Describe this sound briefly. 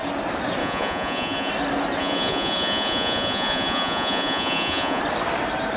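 Indian Railways EMU local train at a station platform, with a steady high whine that fades in and out over the noisy hubbub of the platform.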